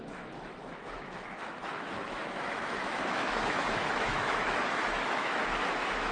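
Audience applauding, swelling over the first few seconds and then holding steady.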